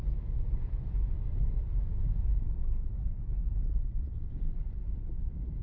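Car interior noise while driving slowly over a rough, broken lane: a steady low rumble of engine and tyres, heard from inside the cabin.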